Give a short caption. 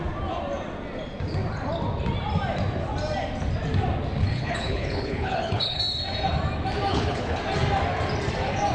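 Basketball game in a large echoing gym: a ball dribbled and bouncing on the court among indistinct shouts and chatter from players and onlookers.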